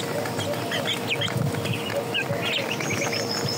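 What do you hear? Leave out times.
A small flock of chickens feeding off a concrete floor: quick, scattered beak taps as they peck, mixed with soft clucks, all faint, over a faint steady hum.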